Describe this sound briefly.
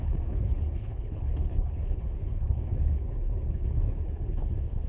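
Passenger train running at speed, a steady low rumble heard from inside the carriage, with a few faint clicks.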